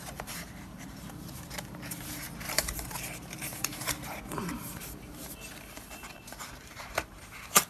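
Cardboard packaging being handled: a box flap folded open and the inner box slid out, with scattered scrapes and small clicks and a sharper click near the end.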